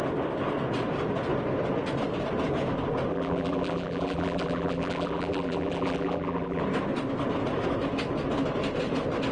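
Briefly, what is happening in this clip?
Bolliger & Mabillard dive coaster train climbing its chain lift hill: the lift chain runs with a steady, loud clatter.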